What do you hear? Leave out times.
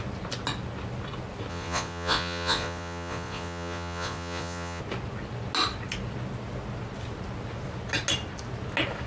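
Metal spoon clinking and scraping against a glass bowl as rice is scooped out: about ten short, scattered clinks.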